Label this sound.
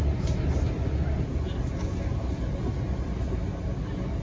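train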